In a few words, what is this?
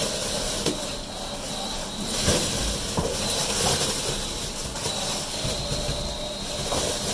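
puppies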